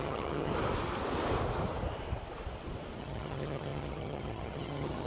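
Sea surf breaking and washing over shoreline rocks, a steady rush of water, with wind buffeting the microphone.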